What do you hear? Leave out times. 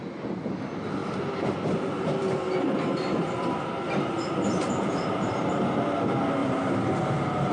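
Osaka Metro 10A series subway train with a Hitachi IGBT-VVVF inverter running.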